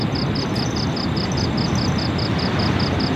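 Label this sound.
engine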